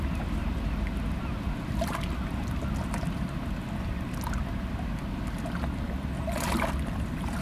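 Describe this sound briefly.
River water lapping gently at a rocky bank over a low steady rumble.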